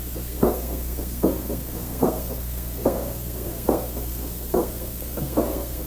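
Slow, evenly spaced knocks of walking on a hard floor, a little more than one a second, over a steady low hum.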